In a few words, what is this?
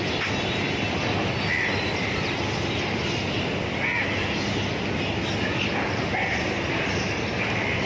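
bird calls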